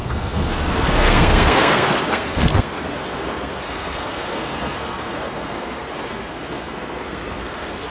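Sea surf washing on a beach with wind: one wave swells and breaks about a second in, then the wash settles to a steady hiss. A short, sharp double crack sounds just under three seconds in.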